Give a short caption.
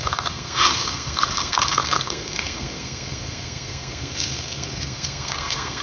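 Crisp clicks, crackles and scraping from hands handling small plastic containers and sprinkling star glitter over slime. The sounds come in three clusters with short pauses between them.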